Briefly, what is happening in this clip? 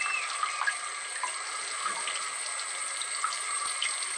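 Water from a small pump-driven tabletop fountain spraying out of a plastic nozzle and falling into a basin of water: a steady splashing with scattered small drop sounds. A faint steady high whine sits underneath.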